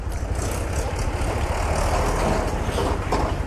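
Motorcycle being ridden, with wind buffeting the microphone over the engine and road noise: a steady, heavy low rumble with a hiss above it.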